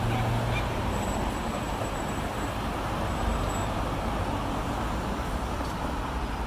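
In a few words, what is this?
road traffic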